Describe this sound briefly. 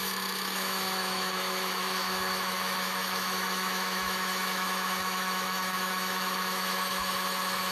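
Ridgid 18-volt cordless orbital sander running steadily, set upside down as a bench sander, with a small wooden block held against the spinning sanding disc. It gives a steady motor hum with a constant low tone throughout.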